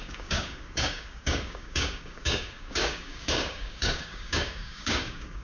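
Footsteps of a person walking at a steady pace, about two steps a second, stopping near the end.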